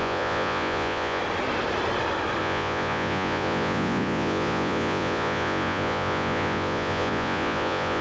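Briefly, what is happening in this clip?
A long freight train of covered hopper wagons passing close by behind two electric locomotives running in tandem.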